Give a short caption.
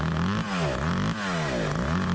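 Vintage Stihl 031 two-stroke chainsaw running on only the front of its two stacked carburetors, with the rear carb shut down. It idles briefly.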